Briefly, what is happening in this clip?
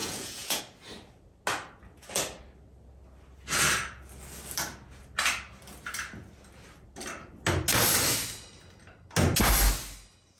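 Handheld power driver driving screws into the wooden sawbuck frame, in a string of short bursts with brief pauses between.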